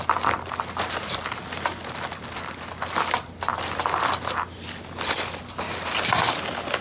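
Wired ribbon crinkling and rustling as it is twisted and shaped by hand, in irregular bursts, with a sharper crackle about a second before the end.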